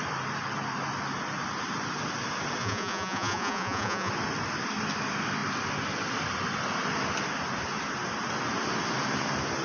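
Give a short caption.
Steady engine hum under a broad, even rushing noise, without a break or a sudden event.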